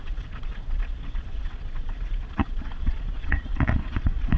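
Footsteps of many runners on a road and the rattle of a pushed running buggy, with a few sharp knocks standing out in the second half.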